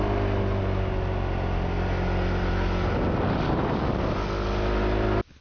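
Scooter engine running steadily while riding up a steep road, with wind rushing over the microphone. The sound cuts off suddenly near the end.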